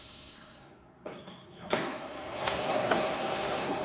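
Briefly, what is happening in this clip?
BASS 3200 automatic zipper-sewing unit working through two machine cycles: rapid clacks of pneumatic actuators, long hissing blasts of compressed air, and short runs of the sewing head with a steady whine.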